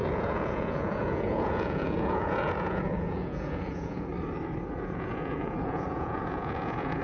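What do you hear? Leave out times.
Jet engine of a fighter-type aircraft flying past overhead.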